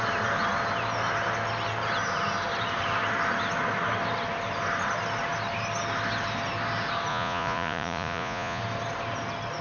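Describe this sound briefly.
Outdoor shoreline ambience: birds calling with short high chirps over a steady background hum and soft, regular rushing noise.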